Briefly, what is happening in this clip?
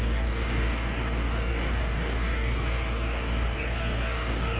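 Engine of a wooden passenger boat running steadily under way across the lake.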